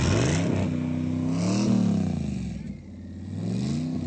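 GMC Sierra pickup's engine revved twice in park: the pitch climbs for about two seconds, drops back, then climbs again near the end.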